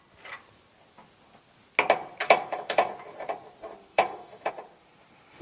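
Light metallic clicks and taps from the caps and refrigerant hose fittings on an air-conditioner condenser's service valves being handled and checked for tightness. A quick run of them starts about two seconds in and goes on for about three seconds, with a few more just before the end.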